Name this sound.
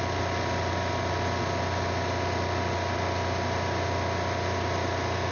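welder generator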